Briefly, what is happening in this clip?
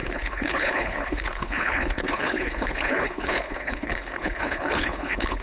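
Wind rumbling on the microphone, with crunching steps and frequent small knocks and clatter from moving over a rocky dirt trail.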